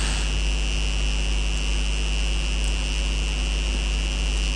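Steady electrical mains hum, with a thin, constant high-pitched whine above it.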